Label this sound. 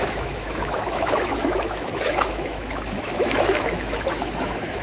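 waves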